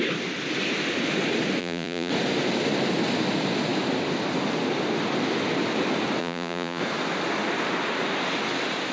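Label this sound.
ocean waves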